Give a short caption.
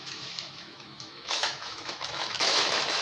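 Baking parchment crinkling and rustling under the hands as a freshly baked sponge sheet (génoise) is turned out onto a fresh sheet and rolled up in the paper.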